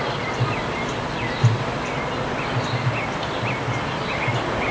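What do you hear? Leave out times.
Steady outdoor hiss with small birds chirping now and then, and a few soft knocks as wood blocks are handled.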